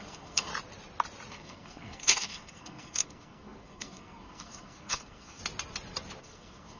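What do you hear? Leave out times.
Light metallic clinks and taps of a homemade metal wood gas stove's parts being handled and fitted together.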